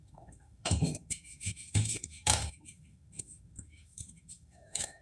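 Origami paper crinkling and rustling as hands fold and crease it, a few sharp crinkles about a half, one and a half and two seconds in, with softer rustles between.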